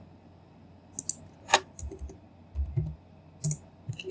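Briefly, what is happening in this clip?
Computer mouse and keyboard clicks.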